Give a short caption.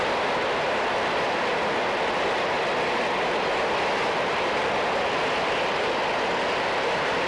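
Freight train of bogie grain hopper wagons rolling past: a steady noise of wheels running on rail.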